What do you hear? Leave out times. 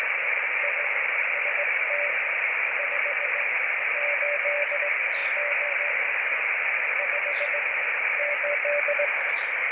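Morse code from a 300 mW Pixie QRP transmitter on 40 metres (7.023 MHz), heard on a distant shortwave receiver: a single tone keyed on and off in groups of dots and dashes with pauses between, under steady loud band hiss. It is a weak signal arriving over a long path, readable above the noise.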